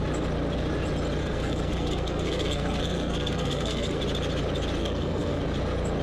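Dune buggy engine running steadily under way, loud and close, heard from a camera on the buggy's roll cage, with noisy road sound and light rattling over it.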